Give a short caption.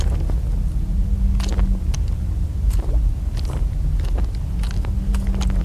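A boat motor running with a steady low hum whose pitch shifts slightly now and then, with scattered light clicks and ticks over it.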